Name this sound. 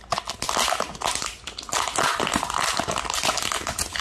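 candy wrapper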